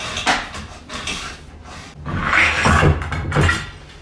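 Rustling and light knocks of grooming equipment being handled and put away around a dog grooming table, in short uneven bursts, loudest about three seconds in.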